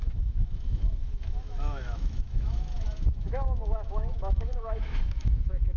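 Wind buffeting the microphone, a steady, gusty low rumble, with people talking indistinctly over it.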